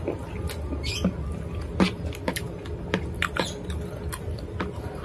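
Close-miked chewing of rice and fried tempeh, with irregular wet mouth clicks scattered through, over a low steady hum.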